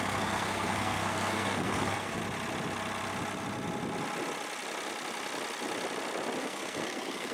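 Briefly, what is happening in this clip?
David Brown tractor engine running steadily under load while pulling a mounted plough, growing louder as it comes near.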